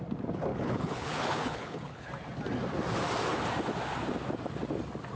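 Wind buffeting the microphone and sea water washing, over a steady low hum from the tour boat's engine. The rushing noise swells twice, about half a second in and again about two and a half seconds in.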